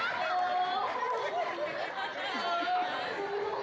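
Stage actors' voices in a jatra performance: several speaking over one another in loud, drawn-out dialogue, with some vowels held long, heard through the stage microphones and speakers.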